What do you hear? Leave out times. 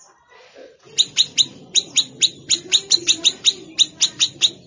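Caged siri-siri kecil songbird singing hard.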